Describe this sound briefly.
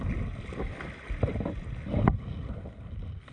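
Sea water sloshing and splashing against the hull of a sea kayak as it is paddled through small waves, with irregular sharper splashes from the paddle strokes.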